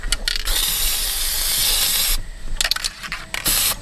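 Aerosol spray paint can hissing in bursts: a couple of short sprays, one long spray of about two seconds, then a few shorter sprays near the end.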